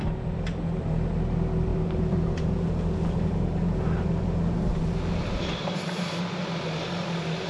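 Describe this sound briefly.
Caterpillar 308E mini excavator working, its diesel engine running steadily.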